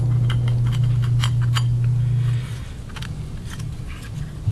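Light metallic clicks and taps as a metal cartridge insert is turned and pressed into a plastic outboard water pump housing, its alignment tabs being lined up with the housing's grooves. A steady low hum runs underneath and drops away about two and a half seconds in.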